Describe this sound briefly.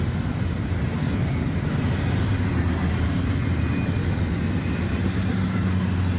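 Union Pacific double-stack intermodal container cars rolling past at close range: a steady, heavy rumble of steel wheels on rail.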